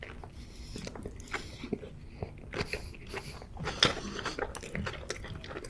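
A person chewing a mouthful of food up close to the microphone, faint, with scattered small clicks; the sharpest come about two and a half and three and a half seconds in.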